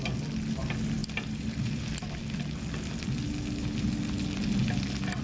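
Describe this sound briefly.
Food sizzling steadily on a hot tabletop griddle, with scattered light clicks of metal tongs and kitchen scissors as grilled pork belly is cut.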